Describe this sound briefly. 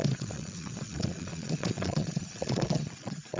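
Chromag Rootdown steel hardtail mountain bike descending a dry dirt trail: tyres rumbling over the ground, with the bike rattling and knocking over bumps and wind on the microphone.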